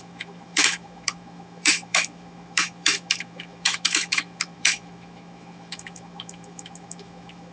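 Computer keyboard being typed on: irregular keystrokes, several a second for about five seconds, then only a few fainter clicks near the end.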